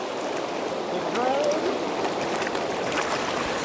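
Steady rush of river water churning below a dam, with a faint voice briefly heard about a third of the way in.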